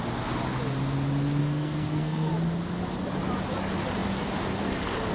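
An engine running with a low hum that rises slowly in pitch over the first three seconds and then holds steady, over a constant wash of surf and wind.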